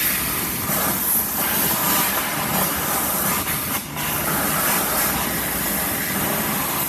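Compressed-air blow gun hissing steadily as air is blown up the inside of a car windscreen to test its seal for leaks, with a brief dip about three and a half seconds in.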